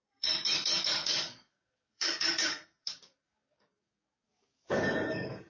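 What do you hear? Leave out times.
Steel parts of a strapping-seal (clip) making machine clanking and clinking as it is worked by hand to form a clip. They come in several separate bursts with a metallic ring and pauses between them.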